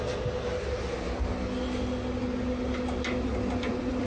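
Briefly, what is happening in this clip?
A steady mechanical hum with a few faint clicks and knocks over it.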